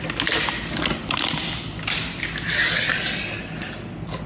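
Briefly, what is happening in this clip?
Sharp clicks and taps of hard plastic toy doctor-kit pieces and their cardboard backing card being handled and set down on a wooden table.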